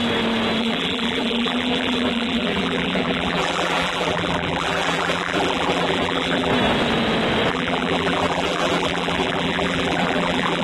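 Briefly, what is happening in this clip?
Electric motor and propellers of an FPV aircraft, recorded on board: a loud, steady buzzing hum that dips slightly in pitch now and then.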